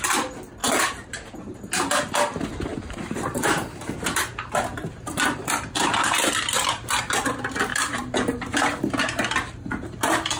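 Empty aluminum soda can being pushed, mouthed and knocked about by an Australian Terrier puppy on carpet: a run of irregular metallic clinks and clatters with short pauses, dropping away near the end.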